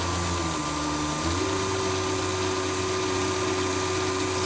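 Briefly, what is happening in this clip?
Chinese mini lathe's motor and spindle running steadily, with a steady hum and whine.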